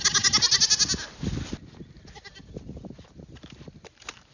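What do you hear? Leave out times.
Goats bleating.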